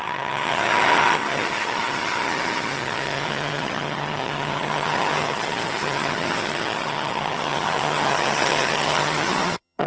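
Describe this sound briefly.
Cars driving past close by on a road, a continuous mix of engine and tyre noise.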